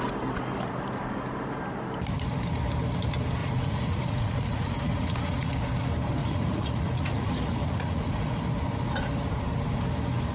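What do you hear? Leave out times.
Breaded cutlets deep-frying in a shallow square pan of oil.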